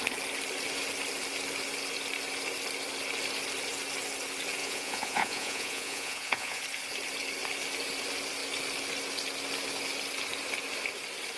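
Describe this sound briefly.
Bacon-wrapped eye fillet steaks sizzling in butter in a frying pan, with small pops of spattering fat now and then.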